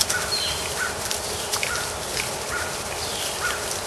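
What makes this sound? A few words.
bird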